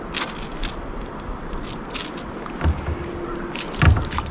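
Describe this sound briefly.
Small clicks, scrapes and rattles of a fish being handled and a lure being unhooked in a kayak.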